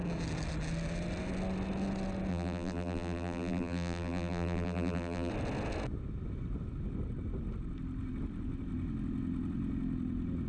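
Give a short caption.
BMW S1000RR's inline-four engine running at track speed with wind rush, its note climbing gradually in a few steps.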